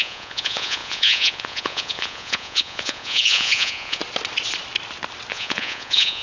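Tennis rally on a hard court: irregular sharp pops of racket strikes and ball bounces, mixed with sneakers scuffing on the court surface and a short squeak near the end.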